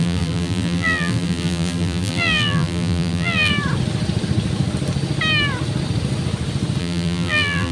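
A cat meowing five times, short calls that slide down in pitch, one every one to two seconds.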